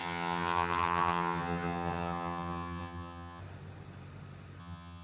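A car passing on the street, its road noise swelling to a peak about a second in and fading over the next second or so, over a steady low hum.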